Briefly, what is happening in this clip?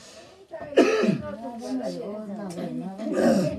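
A person's voice.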